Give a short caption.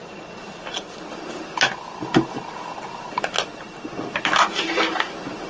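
Small plastic pieces being handled and set down on a wooden workbench: scattered light clicks and taps.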